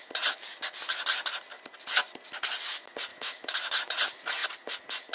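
A marker writing and drawing: many quick, scratchy strokes in an uneven rhythm, as letters and arrows are drawn. It stops abruptly near the end.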